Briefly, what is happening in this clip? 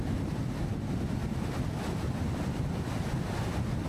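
Steady road and wind noise from a car driving along a highway, a constant low rumble that holds even throughout.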